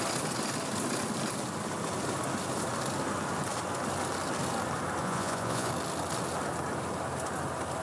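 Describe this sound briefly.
Cessna 182's six-cylinder piston engine and propeller running at low taxi power, heard inside the cabin.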